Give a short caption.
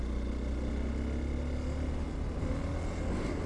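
Hero XPulse 200 4V single-cylinder motorcycle engine running while riding.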